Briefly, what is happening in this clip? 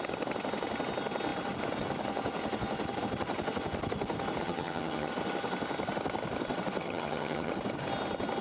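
CH-47 Chinook tandem-rotor helicopter running at hover with an underslung vehicle load, a steady, dense rotor and turbine noise.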